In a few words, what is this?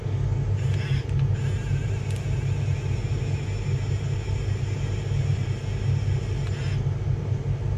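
3D pen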